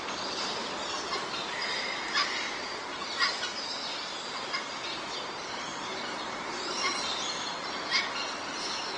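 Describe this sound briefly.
Steady outdoor city rumble, with many short bird chirps scattered through it.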